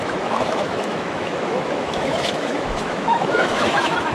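Steady rush of the North Fork of the Virgin River flowing over its rocky bed.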